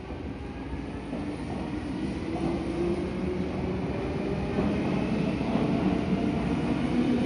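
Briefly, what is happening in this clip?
Meitetsu 6500 series electric train pulling away from a station platform. The whine of its chopper-controlled traction motors rises in pitch while the running noise grows steadily louder as the train picks up speed.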